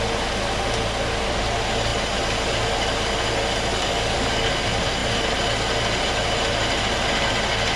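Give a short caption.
Grain auger running steadily, lifting grain from the silo up into a bulk bag.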